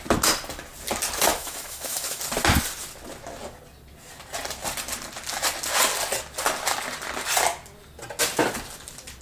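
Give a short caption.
Plastic wrapping of trading-card boxes and packs crinkling and rustling in short irregular spells as the packs are handled and taken out of the boxes.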